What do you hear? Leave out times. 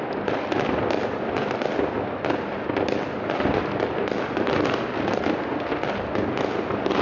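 Fireworks going off all over a city: a dense, continuous crackle of many distant rockets and firecrackers.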